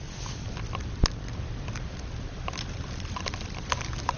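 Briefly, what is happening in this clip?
DJI Phantom quadcopter falling after hitting a guy wire.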